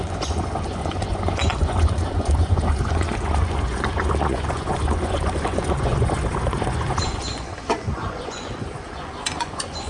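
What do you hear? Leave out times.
A metal ladle scooping broth and boiled beef hooves out of a steaming cast-iron cauldron into a bowl: liquid pouring and sloshing.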